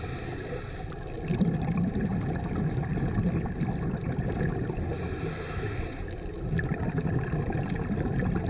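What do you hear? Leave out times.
Scuba diver breathing through a regulator underwater.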